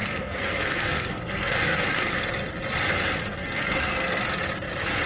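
Innova longarm quilting machine, with its Lightning Stitch servo-motor stitch regulator, running and stitching steadily through the quilt: a steady mechanical hum that dips briefly a few times.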